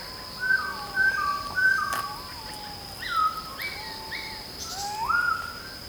Hualong Ln., Yuchi Township, Nantou County - Birds singing
Birds singing
Zoom H2n MS+ XY
Nantou County, Puli Township, 華龍巷164號, 26 April